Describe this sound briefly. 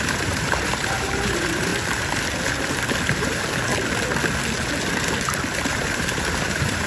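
Steady, even rush of water at a swimming pool, with no speech over it.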